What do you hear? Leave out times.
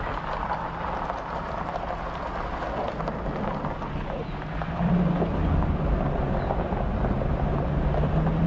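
Truck engine running at low speed on a gravel road, with tyre noise.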